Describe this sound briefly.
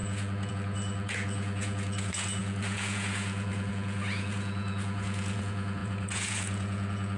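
A steady low hum throughout, with a few scattered plastic clicks and a brief crinkle as a kitten paws at a plastic ball-track cat toy on a plastic sheet.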